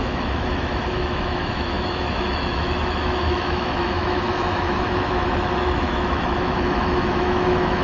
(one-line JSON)
{"title": "Stazione di Chiavari", "description": "an arriving trains futuristic fury...", "latitude": "44.32", "longitude": "9.32", "altitude": "6", "timezone": "Europe/Berlin"}